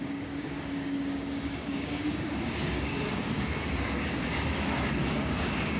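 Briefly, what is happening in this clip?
Munich U-Bahn trains running through an underground station.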